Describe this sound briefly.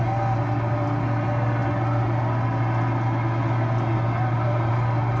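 Static from a car's AM radio: a loud steady hiss over a low hum.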